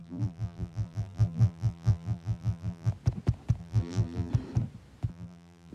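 A rapid run of soft taps or knocks, about five or six a second, lasting about four and a half seconds before stopping.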